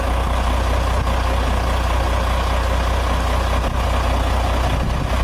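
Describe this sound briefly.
A 2005 Peterbilt 379's diesel engine idling steadily, with a deep, even low rumble.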